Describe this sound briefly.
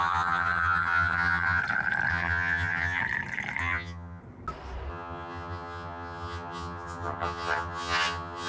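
Tea poured from a glass server into a tall glass.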